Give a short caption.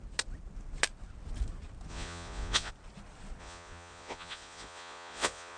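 Small hatchet chopping into a branch.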